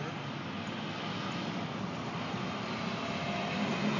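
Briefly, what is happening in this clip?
A steady low engine drone over outdoor background noise, slowly growing louder.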